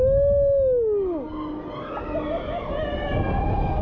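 A rider's long cry on a swinging gondola ride, held and then falling in pitch, ending about one and a half seconds in, over steady wind rush on the microphone. Fainter wavering cries follow.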